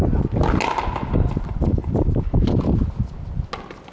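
Frontenis rally: the rubber ball cracking off the players' strung rackets and the fronton wall in a string of sharp, irregular hits, dying down near the end.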